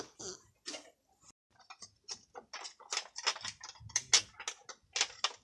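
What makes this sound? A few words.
toy truck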